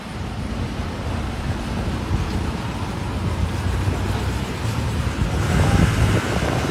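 A motor vehicle's engine running, a low rumble that grows louder toward the end.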